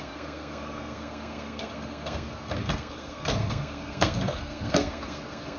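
Robot vacuum running with a steady hum. Partway through, a cluster of short, louder bumps and scuffs cuts in, the sharpest near the end.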